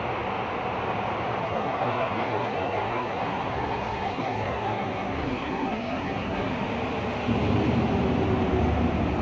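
Metro train arriving at an underground station: a steady rush of running noise with a whine that slowly falls in pitch as the train slows, growing louder with a deeper rumble about three-quarters of the way in as the train comes alongside the platform.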